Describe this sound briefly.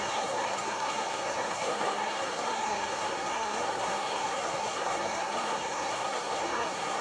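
Kaffelogic fluid-bed coffee roaster running, its fan blowing a steady hot-air rush through the tumbling beans.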